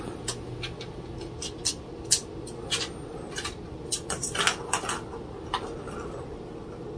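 Light, irregular plastic clicks and rattles from a kitten batting at a circular ball-track cat toy, the balls knocking around inside the track, with a quick flurry about three and a half to four and a half seconds in. Otherwise near silence.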